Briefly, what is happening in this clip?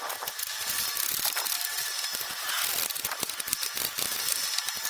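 Hand socket ratchet clicking in repeated runs of rapid clicks as bolts under the truck are run in and tightened, with metal clinks of tools and bolts in between.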